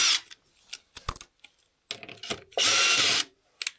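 Cordless DeWalt drill-driver spinning a battery terminal bolt in two short bursts of about half a second each, one right at the start and one about three seconds in. A few light clicks of tool handling come between them.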